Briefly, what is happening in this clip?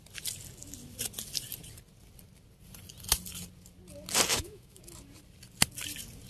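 A knife scraping and crunching through dry soil as a bolete mushroom is dug out and cleaned, in short, irregular scrapes and rustles with quiet gaps between.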